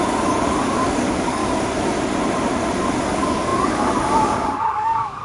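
Hot air balloon's propane burner firing, a loud steady roar that starts abruptly and cuts off about four and a half seconds in.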